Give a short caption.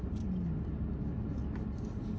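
Steady low rumble of a running car heard from inside the cabin, with a few light clicks.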